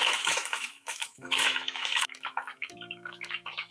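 Chicken skin frying in a pan of hot oil, the oil sizzling in irregular bursts as tongs stir the pieces and lift them out.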